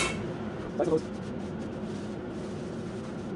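A brief rustle of a paper towel, then a steady low background hum while a steel frying pan is handled.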